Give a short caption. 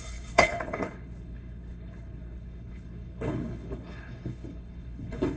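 Kitchen clatter of a spatula and frying pan while whole spices are dry-roasted on a gas stove.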